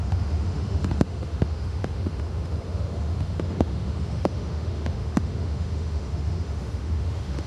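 Steady low rumble of an idling SUV engine, with scattered sharp ticks over it.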